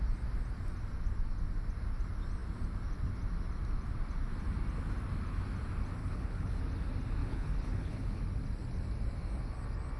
五結鄉鎮安村, Yilan County - Standing on the shore mention
Traffic Sound, Standing on the shore mention
Sony PCM D50+ Soundman OKM II